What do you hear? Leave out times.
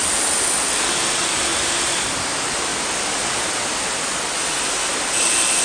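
Steady rushing of river water.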